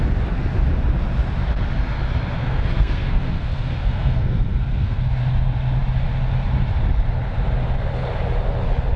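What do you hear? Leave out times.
Boeing 737-800 airliner's CFM56 jet engines running loud as the aircraft passes.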